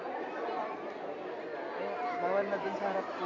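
Crowd chatter: many people talking at once, with no single voice standing out.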